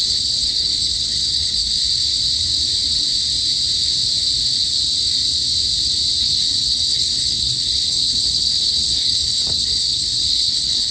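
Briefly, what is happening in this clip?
Steady, high-pitched chorus of insects: several shrill tones layered at different pitches, unbroken and even throughout.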